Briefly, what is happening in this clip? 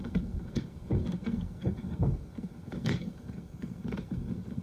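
Small plastic pieces of a disassembled 2x2 Rubik's cube clicking and tapping as wedge pieces are fitted into place by hand: faint, irregular light clicks.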